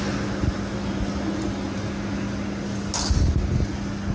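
Steady machine hum with a constant low tone, and a short burst of hiss with a few low knocks about three seconds in.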